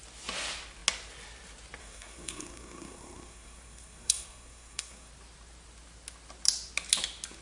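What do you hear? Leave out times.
Rustling and small plastic clicks of a thin keyboard membrane ribbon being worked by hand into its circuit-board connector, the tail catching on the metal contacts and not going in. There are scattered sharp ticks.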